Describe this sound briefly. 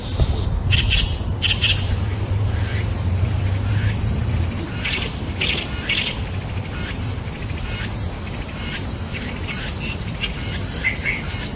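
Small birds chirping repeatedly over a background of insects.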